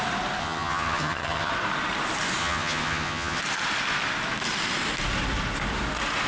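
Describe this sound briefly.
Ice hockey practice noise on a rink: skate blades scraping the ice and several sharp clacks of pucks against sticks and boards, with faint children's voices.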